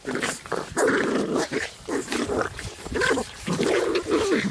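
Five-and-a-half-week-old American Bulldog puppies growling in play as they tug at a towel, in a string of short bursts.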